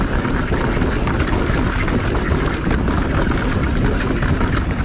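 Mountain bike riding fast downhill on loose, sandy dirt: tyres rolling and crunching over the trail, with the bike rattling over bumps and wind rushing on the microphone.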